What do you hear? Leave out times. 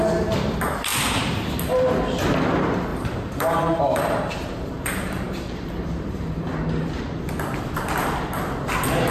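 Table tennis rallies: the ball clicking back and forth off the bats and the table in quick, repeated strikes.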